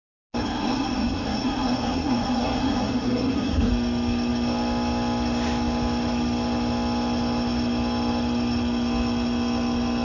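A steady, unchanging hum of several held tones that starts abruptly, with a single soft low thump about three and a half seconds in.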